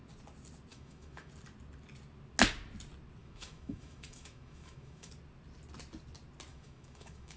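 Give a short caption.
Sports trading cards being handled on a table: scattered faint clicks and rustles.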